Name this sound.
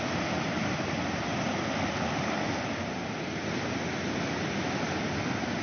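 river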